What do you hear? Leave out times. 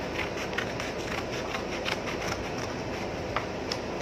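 Small scissors snipping through a sheet of green craft paper, with paper rustling as the sheet is handled.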